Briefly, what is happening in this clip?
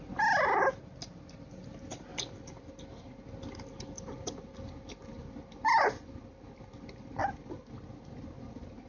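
Three-week-old blue pit bull puppies squealing while they jostle to feed.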